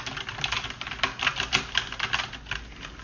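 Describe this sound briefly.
Typing on an Epomaker GK96S mechanical keyboard with Gateron Optical Red linear switches: a dense, fast run of keystroke clicks that breaks off for a moment now and then.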